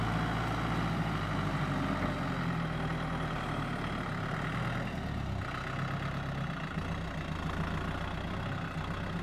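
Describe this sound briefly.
Tractor engine running hard under load in mud, its pitch dropping and climbing again several times as throttle and load change.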